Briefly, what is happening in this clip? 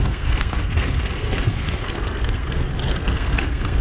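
Mountain bike rolling along a dirt and gravel trail, heard from a GoPro riding with it: a steady crackle of tyres over grit and small stones, with frequent clicks and rattles, over a low rumble of wind on the microphone.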